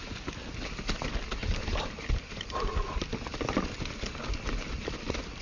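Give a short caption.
Mountain bike descending a rough, leaf-covered trail: tyres rumbling over wet leaves, rocks and roots, with a fast irregular clatter of knocks and rattles from the bike, and wind rumble on the helmet-camera microphone.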